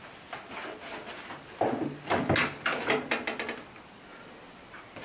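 Quick taps, scuffs and rustles of a sneaker being pulled on and worked onto the foot, busiest in the middle with a few more taps near the end.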